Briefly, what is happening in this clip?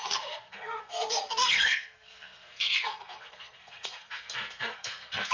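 Baby laughing in hearty belly laughs, fast choppy bursts of giggles.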